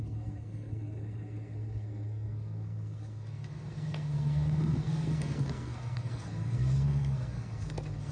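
Jeep Grand Cherokee's engine running as the SUV drives slowly towing a small camping trailer, rising in pitch as it pulls harder about four seconds in and again near seven and a half seconds in. A few light clicks come through.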